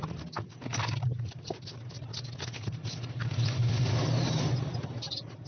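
Plastic-cased washing machine control board being handled on a workbench and wired to a tester: a few sharp clicks and knocks, then a longer rustling scrape about three and a half seconds in, which is the loudest sound.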